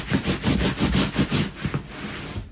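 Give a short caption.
Hands rubbing and smoothing the sheepskin leather of a Schott Type B3 flight jacket in rapid repeated strokes.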